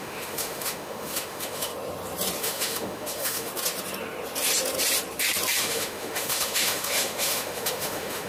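Knife peeling an apple: faint short scraping strokes of the blade through the skin, louder for a moment about halfway through.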